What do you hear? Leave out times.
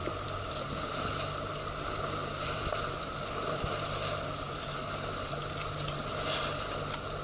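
A small boat on the water: a steady low hum from the boat's motor over water and wind noise. A few short knocks stand out.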